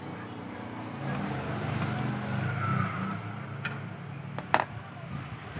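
A motor vehicle's engine passing by, swelling about a second in and fading again after about four seconds. A sharp click comes near the end.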